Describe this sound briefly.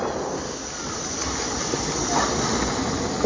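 Narrow-gauge train carriage running along the track, its wheels clicking and rattling over the rails.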